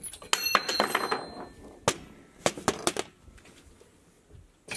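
Steel hand tools clinking and clattering as a breaker bar with strut socket and Allen wrench is lifted off the strut's top nut, the metal ringing briefly. Then a few separate sharp clicks and knocks follow, one near the end.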